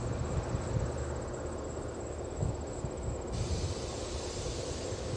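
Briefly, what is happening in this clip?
Freight train passing.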